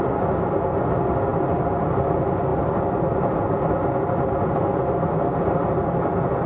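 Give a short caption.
Colomban CriCri jet's engine noise and airflow heard inside its small cockpit in flight, steady and unchanging, with a few held tones over a rushing hiss.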